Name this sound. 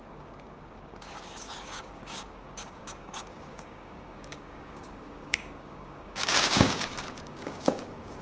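plastic bag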